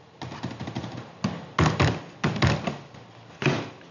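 Scattered sharp clicks of computer keys and mouse buttons, about eight in all, the loudest a little before the end.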